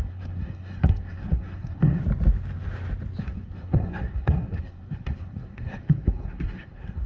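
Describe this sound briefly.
Bread dough being kneaded by hand in a plastic mixing bowl.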